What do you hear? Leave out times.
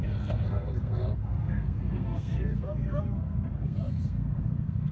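Car engines running with a steady low drone, with people talking in the background.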